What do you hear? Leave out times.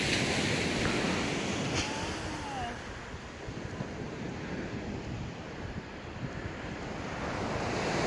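Atlantic Ocean surf breaking and washing on a sandy beach, a steady rushing wash that swells and eases, with wind buffeting the microphone.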